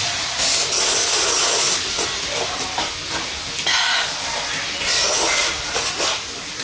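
A person slurping instant noodles off chopsticks. There is a long hissing slurp about half a second in, then two shorter slurps around three and a half and four and a half seconds in.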